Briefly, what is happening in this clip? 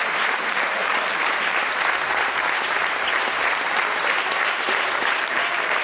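Audience applauding: dense, steady clapping from a large crowd in a theatre hall.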